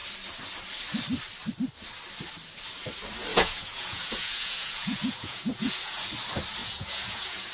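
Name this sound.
shower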